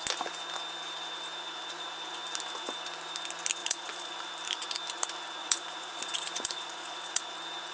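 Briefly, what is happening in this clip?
Scissors cutting through cardboard: irregular crisp snips and crunches as the blades close on the board, over a faint steady high-pitched whine.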